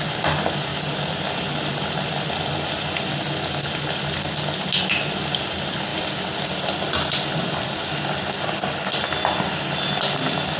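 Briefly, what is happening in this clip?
Breadcrumb-coated egg fingers deep-frying in hot oil in a kadai: a steady sizzle with scattered crackles and pops.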